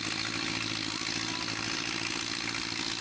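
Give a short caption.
Antique tractor engine running steadily under load at an even pitch as it pulls a weight-transfer sled down the track.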